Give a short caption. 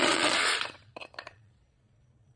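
Flex cordless reciprocating saw running at speed, its blade cutting through boards with nails in them, a steady buzzing stroke.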